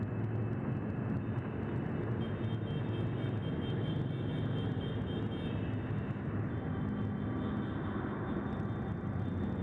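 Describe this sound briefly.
Motorcycle engine running while riding, under steady road and wind noise.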